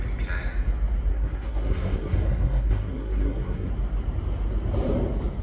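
Class 185 diesel multiple unit arriving at a station platform: the steady low rumble of its diesel engines and wheels on the rails.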